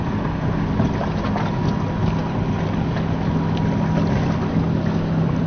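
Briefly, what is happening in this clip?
Harbour tour boat under way.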